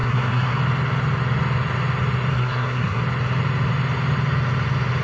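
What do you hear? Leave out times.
Claas Dominator 58 combine harvester running steadily at work, its diesel engine and machinery making a constant drone.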